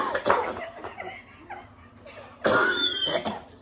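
A man coughing hard in two fits, the second with a wheezy, pitched edge, as the burn of a very hot chip catches in his throat.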